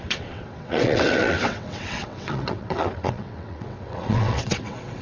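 Close handling noises of markers and paper: scattered small clicks and knocks, with a short, louder rubbing sound about a second in.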